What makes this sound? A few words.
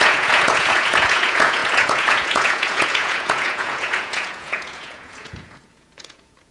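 applause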